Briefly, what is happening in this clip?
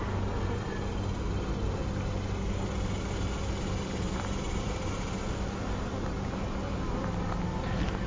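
Honeybees buzzing around an open hive in a steady, unbroken drone while a brood frame full of bees is lifted out and inspected.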